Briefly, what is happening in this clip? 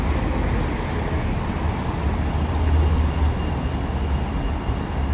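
City street traffic noise: a steady low rumble of passing vehicles with the general hum of the street.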